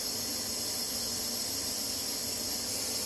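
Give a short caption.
Hafco centre lathe turning a high-tensile steel bar, the carbide tool cutting steadily with a high, squealing hiss as the chips peel off.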